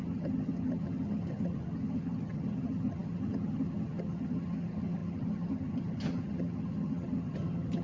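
Steady low background hum, like a running appliance or ventilation, with a few faint clicks as cookie dough is scooped from a steel bowl and rolled by hand, and one short sharp click about six seconds in.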